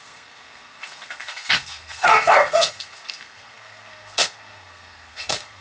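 A dog barking: a quick run of short barks about one and a half seconds in, then two single barks later.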